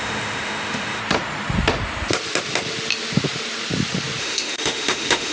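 Claw hammer driving a hand-held nail into the top rail of a wooden panel: a few spaced taps to start it, then a quicker run of sharp strikes, about three a second, more than a dozen in all.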